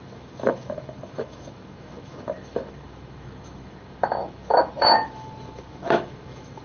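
Glass mixing bowl clinking and knocking as it is handled and moved off a wooden board. There are a few scattered light knocks, then a cluster of knocks with a short ringing clink around four and a half seconds in, and a sharp knock about a second later.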